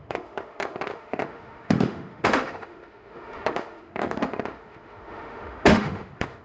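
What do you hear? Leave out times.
Fireworks going off at close range: a rapid, irregular series of sharp bangs from shells launching and bursting, coming in clusters with short gaps between them.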